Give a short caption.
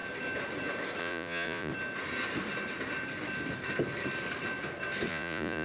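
Loaded coal hopper cars of a freight train rolling steadily past, wheels clicking and rumbling over the rails. A steady high ringing tone runs throughout, which is the grade-crossing bell sounding while the train occupies the crossing.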